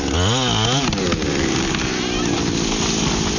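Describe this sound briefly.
Ported Husqvarna two-stroke chainsaw cutting through oak trunks at high revs.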